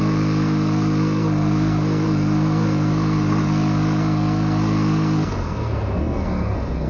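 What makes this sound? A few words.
ATV engine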